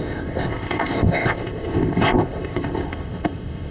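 Irregular knocks and rustles of a player's gear and footsteps moving through dry leaf litter, the loudest knock a little past two seconds in.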